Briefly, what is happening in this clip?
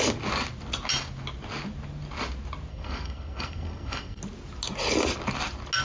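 Close-up chewing and crunching of a mouthful of sugary cereal in milk, with a few sharp clicks of a metal spoon against a ceramic bowl.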